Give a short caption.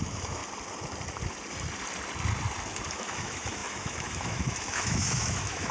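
Water gushing steadily from a tube-well pump's outlet pipe into an irrigation channel.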